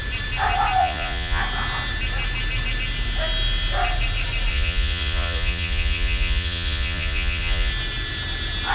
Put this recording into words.
Cicadas sound, Dogs barking, Ecological pool, A small village in the evening